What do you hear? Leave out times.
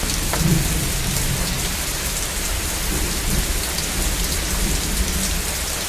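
Steady heavy rain.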